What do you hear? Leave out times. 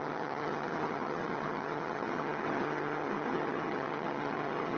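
Surf washing onto a wide sandy beach.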